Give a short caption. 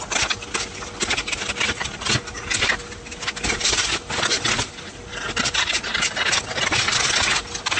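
Scissors cutting through a large paper sewing pattern: faint runs of quick snips with the paper rustling, broken by short pauses.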